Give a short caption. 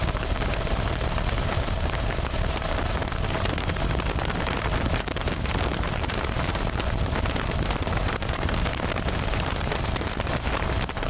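Helicopter in flight heard through an open door: steady rotor and engine noise with a faint steady whine, and wind rushing on the microphone.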